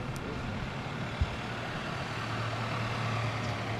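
Minivan engine running as the van pulls up, a steady low hum that grows louder in the second half. A single short thump about one and a half seconds in.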